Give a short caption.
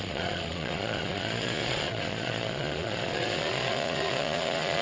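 Late model stock car's V8 engine heard from inside the cockpit at racing speed. It climbs in pitch and holds high down each straight.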